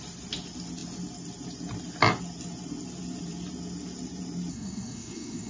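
Steady hum and hiss of a small bathroom's background noise, with one sharp click about two seconds in and a fainter click near the start, as a toothbrush and toothpaste tube are handled.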